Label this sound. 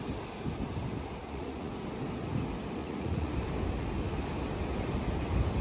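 ocean waves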